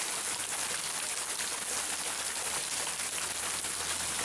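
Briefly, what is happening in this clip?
Heavy rain pouring steadily onto a hard surface, a dense hiss full of individual drop splashes.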